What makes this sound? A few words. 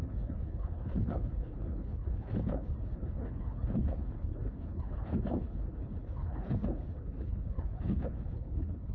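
windshield wipers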